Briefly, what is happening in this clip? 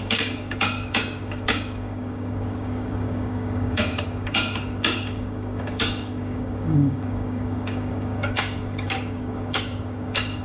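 Detented rotary knobs on an analog oscilloscope's front panel being turned, clicking in quick runs of several clicks with short pauses between. A steady low hum runs underneath.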